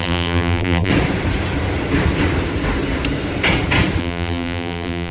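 Keikyu 1500-series electric train running, heard from the driver's cab: a steady low rumble with the wheels clicking over rail joints, in quick pairs about a second in and again about three and a half seconds in.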